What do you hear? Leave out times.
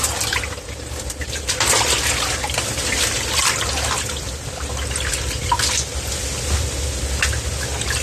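Shallow water splashing and trickling in irregular bursts.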